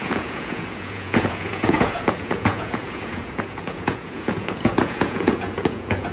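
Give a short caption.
Fireworks display: a dense run of overlapping bangs and crackling.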